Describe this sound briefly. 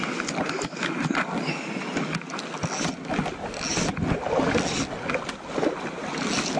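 River water sloshing and splashing close to the microphone, with wind noise and scattered short scrapes and clicks from handling the fishing rod and line.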